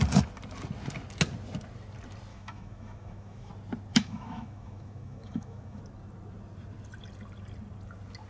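Water poured from a plastic bottle into a plastic pigeon drinker, a faint trickle and drip. There are a few sharp knocks near the start and a single louder knock about three and a half seconds in.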